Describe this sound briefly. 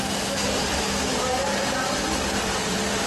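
Boeing 737 MAX jet airliner with CFM LEAP-1B engines taxiing at low power: a steady rumble and hum from its engines.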